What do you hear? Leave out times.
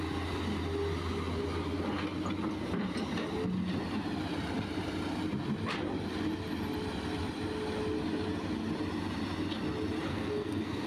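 Diesel engines of a Hitachi excavator and a dump truck running steadily as the excavator loads soil into the truck bed, with a few sharp knocks over the engine noise.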